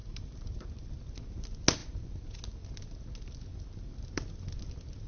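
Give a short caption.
Wood logs burning in a fireplace: a steady low rumble of the fire with scattered sharp crackles and pops.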